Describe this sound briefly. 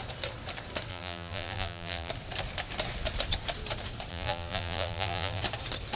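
Team of Percheron draft horses clip-clopping on pavement as they pull a horse-drawn steam fire engine, a steady patter of hoof clicks throughout.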